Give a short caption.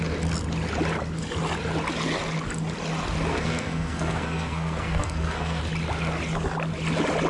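Spinning reel cranked steadily during a metal-jig retrieve, giving an evenly pulsing low hum, with wind and rod-handling noise on the microphone.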